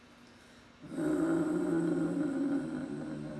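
A person's voice making one long, steady, sulky groan, starting about a second in and slowly fading near the end.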